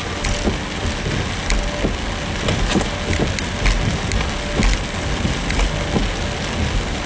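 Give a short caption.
Rain pattering on a Subaru XV's roof and windshield in scattered ticks, over the steady low rumble of the car driving on wet pavement, heard from inside the cabin.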